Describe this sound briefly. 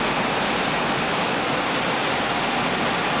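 Automatic rollover car wash working over a car: a steady, loud rush of spraying water and machine noise.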